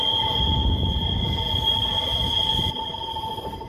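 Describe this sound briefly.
Metre-gauge Centovalli railway train running on a curve.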